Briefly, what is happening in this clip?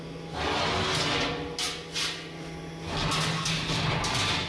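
Heavy round steel lid of an in-ground pit oven dragged across the concrete rim as the pit is closed, with two longer stretches of scraping and several sharp metallic clanks as it is knocked into place.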